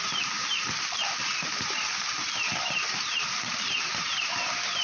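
Steady rain falling on vegetation, with drops tapping close by. A small high chirp, falling in pitch, repeats about twice a second throughout.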